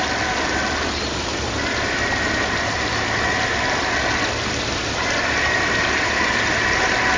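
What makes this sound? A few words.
model train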